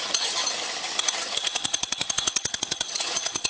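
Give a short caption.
Mechanical power hammer pounding a red-hot iron bar with rapid, even blows, drawing it down to a taper.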